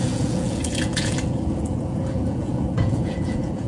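Wet vegetable sofrito being scraped out of a non-stick frying pan with a silicone spatula and sliding into a pressure cooker, with soft squishing and dripping and a few light clicks of pan and spatula against the pot, about half a second in and again about two and a half seconds in. A steady low rumble runs underneath.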